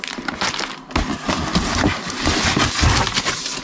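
Packaging being handled: a foam-wrapped boombox rustling and crinkling against its cardboard box and polystyrene inserts as it is lifted out, with irregular small knocks. It is quieter for about the first second.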